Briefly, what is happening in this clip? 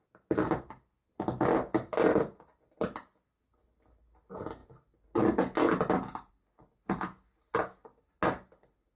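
A crumpled sheet crinkling as it is scrunched in the hand and dabbed onto a painted canvas, in about ten short crackly bursts with brief silences between.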